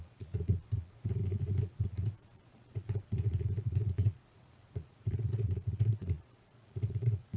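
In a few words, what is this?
keyboard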